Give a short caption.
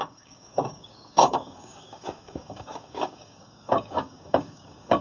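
Irregular metallic clicks, clinks and knocks of hand tools and metal parts being handled during mechanical work, with a few sharper, louder knocks among them.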